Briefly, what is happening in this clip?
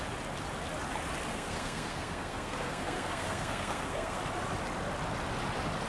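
Steady wash of wind on the microphone and small waves lapping along the shore.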